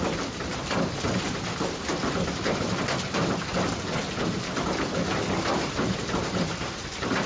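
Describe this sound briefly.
Rain falling on a roof: a faint, steady hiss with irregular, sharper taps of single drops striking.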